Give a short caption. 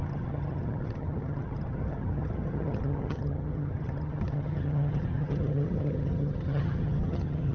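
Steady low rumble of city street traffic heard from inside a rolling pet stroller, with scattered small clicks and knocks.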